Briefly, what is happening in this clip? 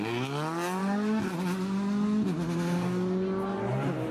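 Škoda Fabia rally car's engine idling at the stage start.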